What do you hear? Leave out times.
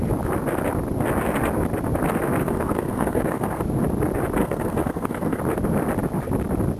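Wind buffeting a handheld camera's microphone while riding a bicycle along a road, a loud, rough rushing with brief dropouts.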